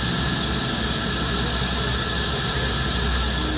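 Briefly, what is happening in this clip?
Main battle tanks driving past one after another on a paved street, their engines running loud and steady.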